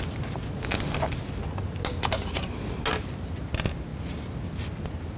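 Small laser-cut plywood parts being pressed out of a kit sheet by hand: an irregular series of small, sharp clicks and snaps as the thin wooden tabs holding them break.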